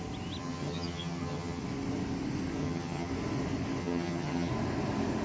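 Compact street sweeper working the road: a steady loud running noise from its engine and suction, with the rotating side brushes scraping the asphalt.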